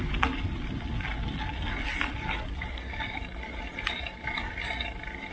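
A mountain bike rolling along a dirt-and-gravel trail, making a steady crunching hiss from the tyres, with a few short ticks.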